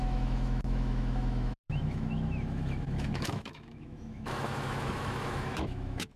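An old Honda's engine idling steadily just after being jump-started from a dead battery. Near the middle it gives way to clicks and rustling clatter as gear is handled in a car trunk.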